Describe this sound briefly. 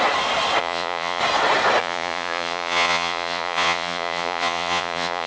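Freight container train passing at speed.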